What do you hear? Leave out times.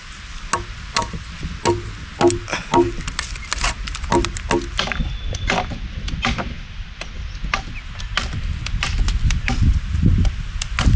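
Wood being chopped with a blade.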